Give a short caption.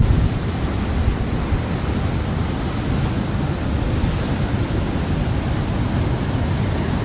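Steady rushing noise of heavy ocean surf breaking over a reef and washing white water across the rocks.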